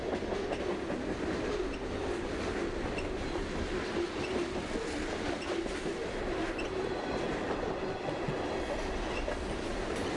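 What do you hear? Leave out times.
Freight cars of a long mixed train rolling past: a steady rumble and rattle of steel wheels on the rails, with clickety-clack at the rail joints.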